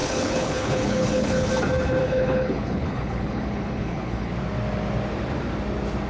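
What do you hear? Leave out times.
MTR M-Train doors closing.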